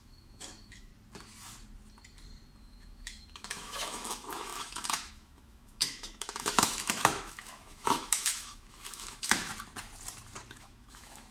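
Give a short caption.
Cardboard parcel being opened by hand: packing tape tearing, cardboard flaps pulled and scraping, and plastic packaging rustling. It comes in a string of short rustles and sharp crackles.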